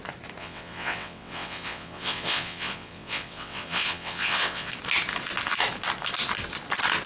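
Clear plastic bag of a Tim Holtz ephemera pack crinkling as it is handled and pulled open. The crackles are sparse at first and grow busier after about two seconds.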